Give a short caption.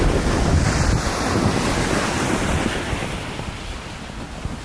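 Wind buffeting the microphone.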